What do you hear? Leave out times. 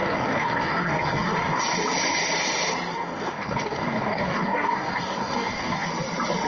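Underwater sound from a scuba diver's camera.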